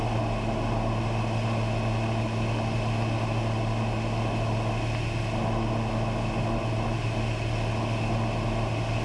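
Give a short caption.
Steady propeller and motor noise of the aircraft carrying the camera, heard on board.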